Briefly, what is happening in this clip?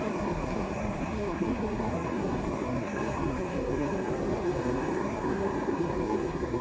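Steady jet aircraft engine noise.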